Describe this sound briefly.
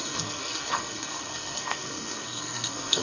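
Oil frying in a karahi, a steady low hiss.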